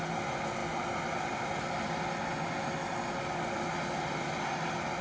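Handheld butane cartridge torch burning with a steady hiss, its flame heating a copper gasket to anneal and soften it.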